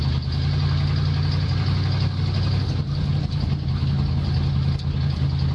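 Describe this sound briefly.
Dirt-track race car engine running at low revs, heard from inside the cockpit as a steady low drone.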